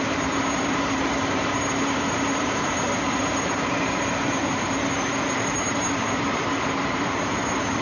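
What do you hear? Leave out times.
Kung Hsing FLL100 blown-film extrusion line running on LDPE: a steady, loud machine noise of drive motors and cooling air, with several constant hum and whine tones held throughout.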